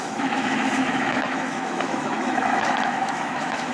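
Distant gunfire from a WWII battle reenactment: scattered single shots, a pair about one and a half seconds in and a few more toward the end, over a steady background hum.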